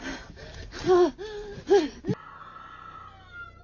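A woman crying out and gasping in distress, several short strained cries over the first two seconds, the loudest about one and two seconds in. They cut off and a faint held tone with a low hum follows.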